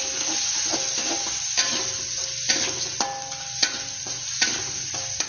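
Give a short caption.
Chopped garlic, shallots and bird's-eye chilies sizzling in hot oil in a metal wok while being stir-fried. A metal spatula scrapes the pan and clinks against it many times, with a brief ring from the wok on some strikes.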